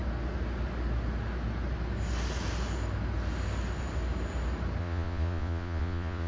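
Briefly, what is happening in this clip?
Steady low rumble of a MARC commuter train heard from inside a passenger car.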